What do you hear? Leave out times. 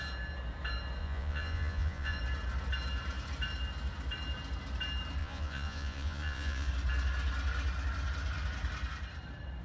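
Amtrak diesel locomotive running slowly up to the train for the locomotive change, its engine rumble growing louder as it draws close, while its bell rings steadily.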